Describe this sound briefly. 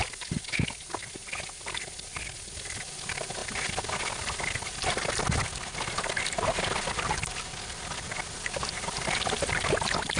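Shallow seawater lapping and sloshing close to the microphone, with scattered sharp clicks and knocks.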